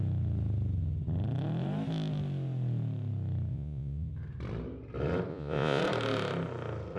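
2015 Subaru WRX STi's turbocharged 2.5 L flat-four revved through an Invidia N1 stainless-steel catback with a single 3-inch exit. The pitch climbs for about two seconds and then falls away. From about four and a half seconds in come a few shorter, sharper blips with a crackly edge.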